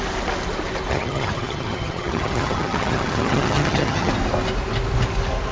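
Wind blowing across the microphone over river water lapping against a rocky shoreline, a steady rushing noise with a faint steady hum beneath it.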